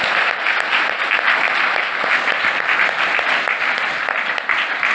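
Audience applauding after a talk, a steady patter of many hands clapping that fades near the end.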